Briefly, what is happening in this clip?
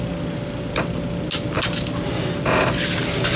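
A few small, sharp clicks and ticks as an X-Acto craft knife tip prises enamel dots off their sheet and presses them onto paper.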